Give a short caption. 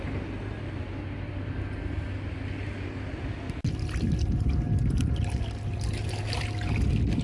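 Wind buffeting the microphone in irregular gusts.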